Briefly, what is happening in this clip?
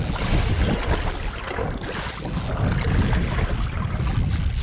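Wind buffeting the microphone over sea and boat noise, with a spinning reel being cranked in spells, winding in line on a hooked fish.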